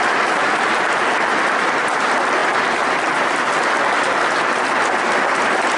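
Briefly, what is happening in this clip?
Audience applauding steadily.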